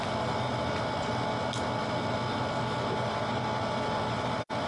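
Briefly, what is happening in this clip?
Steady room hum and hiss with no speech.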